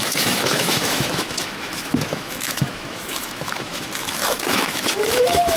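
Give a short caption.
Plastic cling film being pulled off its roll and pressed onto folded cardboard: crinkling and crackling with sharp clicks and taps.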